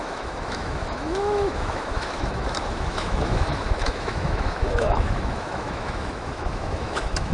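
Mountain creek water rushing and splashing, with wind buffeting the microphone as a low rumble and scattered sharp knocks and clicks.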